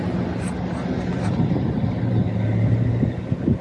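Car engine idling with a steady low hum, heard from inside the car with the driver's window open.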